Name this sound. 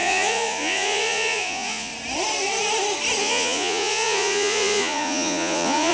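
RC nitro engine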